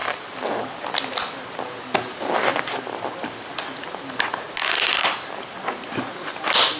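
Plastic clicks, rattles and short rasps from the straps and buckles of Kangoo rebound shoes being handled and fastened by hand. The loudest is a half-second rasp about four and a half seconds in, with sharp clicks about two and three seconds later.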